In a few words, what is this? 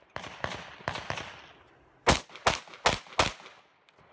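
pistol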